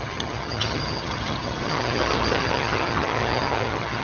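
Sea washing against shoreline rocks: a steady rushing hiss under a low constant hum, with a couple of faint clicks about half a second and a second in.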